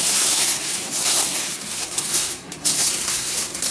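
Aluminium foil crinkling and crackling as it is folded and pressed down over a tray of seasoned fish, a rapid irregular crackle.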